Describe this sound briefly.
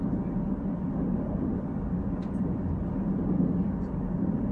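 Steady low rumble of a Korail Nuriro electric multiple-unit train running, heard from inside the passenger car, with a few faint light clicks.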